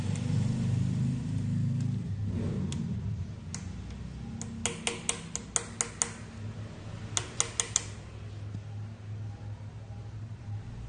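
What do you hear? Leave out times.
Sharp metallic taps of a steel punch worked against a broken bolt stub to turn it out.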